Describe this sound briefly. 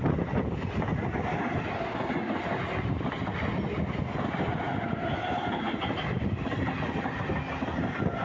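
An Indian electric multiple unit (EMU) local train passing at close range: a steady, loud clatter and rumble of its wheels and bogies on the track.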